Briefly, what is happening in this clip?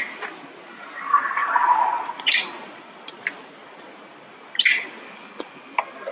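Forest ambience.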